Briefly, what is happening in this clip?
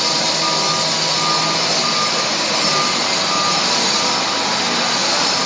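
Large truck reversing, its backup alarm beeping steadily over the running engine and road noise.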